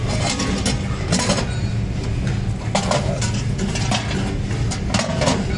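Metal pots and kettles clinking and clanking as they are handled and set down on concrete, a few sharp strikes over a steady low machine hum.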